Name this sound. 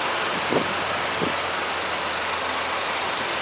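truck engine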